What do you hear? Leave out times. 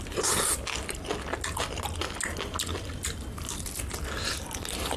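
Close-miked eating of a spicy pork curry meal by hand: biting into and chewing pieces of pork, with many small irregular mouth clicks and a few louder bites scattered through.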